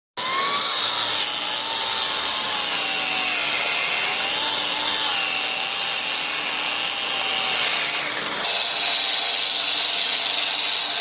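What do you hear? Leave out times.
Metabo angle grinder in a crack-chaser cart running steadily as it cuts concrete, with the Pullman Ermator S26 HEPA dust extractor drawing off the dust.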